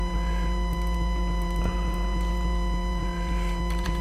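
Steady electrical mains hum on the recording, with a few faint clicks.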